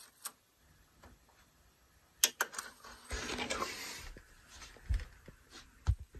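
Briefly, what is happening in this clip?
A DVD disc set onto an LG DVD player's open tray with a few light plastic clicks.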